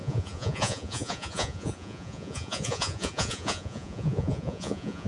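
Railway coaches running at speed, their wheels clicking over rail joints in quick groups over a steady rumble of running gear.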